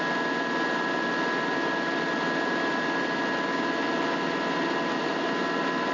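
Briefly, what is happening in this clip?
Schweizer 300CBi helicopter's piston engine and rotor system running steadily, heard from inside the cockpit, with two constant high whining tones over the engine noise.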